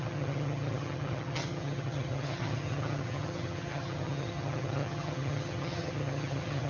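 A steady low hum, with a few brief knocks about one and a half seconds in and near the end.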